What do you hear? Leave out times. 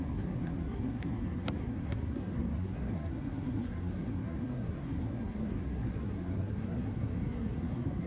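Cabin noise of an Airbus A320 landing: a steady low rumble of engines and airflow heard through the cabin wall.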